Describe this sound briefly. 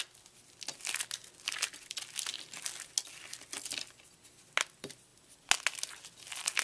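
Blocks of gym chalk crushed and crumbled between the fingers: an irregular run of dry crackling and crunching with sharp snaps, pausing briefly now and then.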